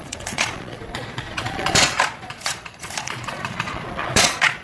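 APS CAM870 pump-action paintball shotgun being fired: a series of sharp pops and clacks. The loudest comes about two seconds in and another near the end, each followed quickly by a lighter clack.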